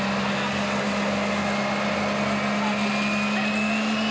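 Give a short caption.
Super stock diesel pulling truck's engine running loud and steady at the starting line, before the pull.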